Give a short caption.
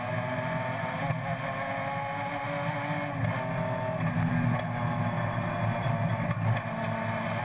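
BMW M3 race car's engine under hard acceleration, heard from inside the cockpit.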